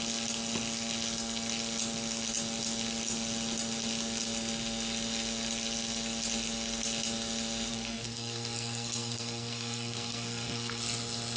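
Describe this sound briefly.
Miniature alcohol-fired vertical-boiler toy steam engine running: a steady hum over a sizzling hiss with many small crackling ticks from the boiling water and burner.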